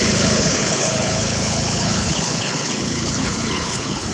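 Steady outdoor background noise, with faint high chirps in the second half.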